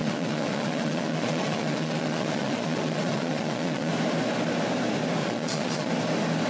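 Steady machine hum with a background hiss, even in level throughout. Two faint clicks come close together about five and a half seconds in.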